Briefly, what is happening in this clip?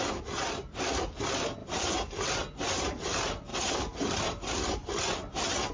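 Antique crosscut logging saw, its teeth unsharpened and a few missing, sawing through a log by hand.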